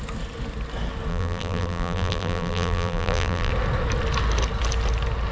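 Wind buffeting the microphone on a moving bicycle, a deep rumble mixed with tyre noise and scattered small rattles and ticks; it grows louder about one and a half seconds in.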